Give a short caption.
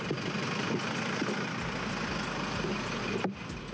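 Royal Enfield Himalayan single-cylinder motorcycle engine running at low speed as it creeps through queued traffic, with the engines of trucks and cars around it.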